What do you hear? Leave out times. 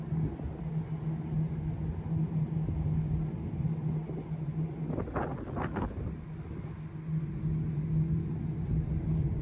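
Steady low mechanical hum at one pitch over a low rumble.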